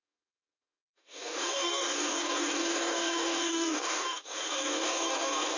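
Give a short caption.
Cordless drill with a twist bit drilling holes through a black-faced plywood board.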